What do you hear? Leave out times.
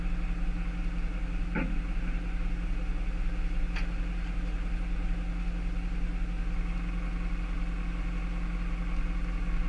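Tow truck engine idling steadily.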